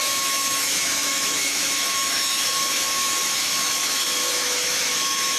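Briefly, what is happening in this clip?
StrojCAD D9 double-bladed circular sawmill cutting spruce: its two saw blades run through the log as the carriage carries it past, giving a loud, steady hiss of sawing with faint steady tones.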